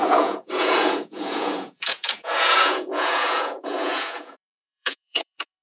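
Small magnetic balls rattling and crackling in about six short bursts as a slab of them is handled and pressed into place, with a few sharp clicks of balls snapping together near the end.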